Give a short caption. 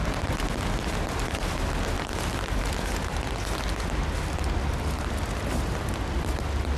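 Light rain falling, a steady hiss with irregular sharp drop ticks close by and a low rumble underneath.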